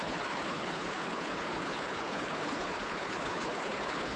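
Shallow stream running over a riffle: a steady rush of water.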